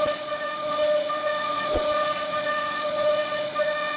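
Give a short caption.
CNC router spindle carving wood: a steady high-pitched whine from the spindle over the hiss of the bit cutting, rising and falling in strength as the cut moves.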